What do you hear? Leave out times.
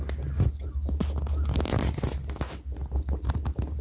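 Air bubbles gurgling and popping up through coolant in the radiator filler neck of a Daihatsu Hijet 1.3.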